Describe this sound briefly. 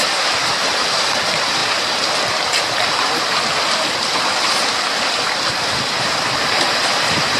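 Steady rush of sea surf washing against a rocky shore.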